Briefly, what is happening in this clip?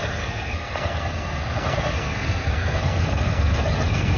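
Intermodal freight train cars carrying double-stacked containers rolling past close by. A steady low rumble of steel wheels on rail runs with a repeating clack and rises and falls slightly as the cars go by.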